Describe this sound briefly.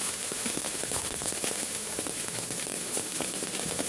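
Steady rain falling on lakeside grass, leaves and open water, with many close drops ticking sharply.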